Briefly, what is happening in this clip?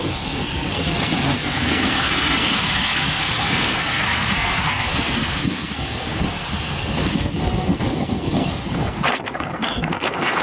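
Steady road and wind rush from a moving vehicle, with wind buffeting the microphone.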